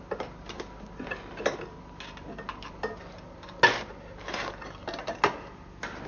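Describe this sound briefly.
Scattered clicks and clinks of dishes and cutlery being handled at a kitchen counter.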